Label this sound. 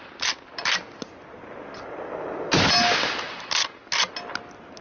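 rifle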